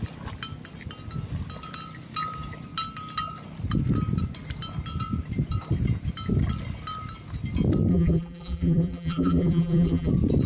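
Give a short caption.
Water buffalo grazing close by in a flooded field: crackling as grass is torn and chewed.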